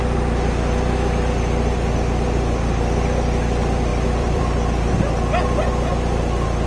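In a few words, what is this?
engine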